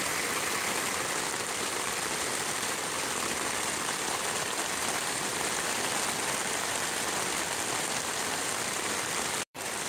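Heavy downpour: a steady, even hiss of pouring rain. It cuts out for an instant near the end.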